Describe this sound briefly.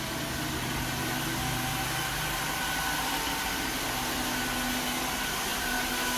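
Roomba s9 robot vacuum running as it drives back to its dock.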